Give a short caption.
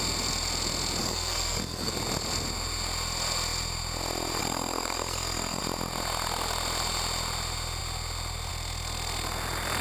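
Onboard sound of an Align T-Rex 600E Pro electric RC helicopter in flight: the brushless motor and gears whine steadily over the drone of the rotors, with wind rushing over the microphone.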